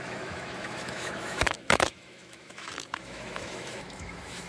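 Engine oil draining in a steady stream from the oil pan's drain hole into a drip pan. About one and a half seconds in there are two sharp knocks close together, after which the pouring sound is quieter for a moment and then builds back up.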